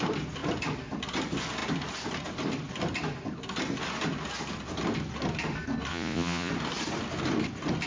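Controls Engineering SB25 automatic book stacking and banding machine running: a continuous mechanical clatter of conveyors and stacker mechanisms, with many quick clicks and knocks.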